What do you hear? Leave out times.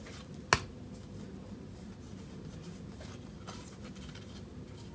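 Foil wrapper of a Pokémon trading-card booster pack being torn open and crinkled.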